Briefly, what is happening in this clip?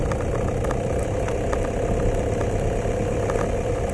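Steady motor running at a constant mid-pitched hum.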